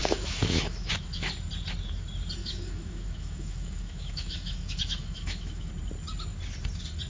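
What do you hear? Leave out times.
Small birds chirping repeatedly outdoors over a steady high-pitched hum.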